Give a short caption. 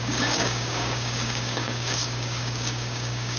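Hard parts being handled: a scatter of sharp clicks and knocks.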